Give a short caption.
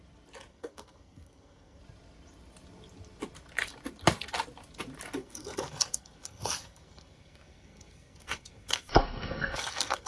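Things being crushed under a car tyre: a series of cracks and crunches in several short takes that cut off suddenly one after another.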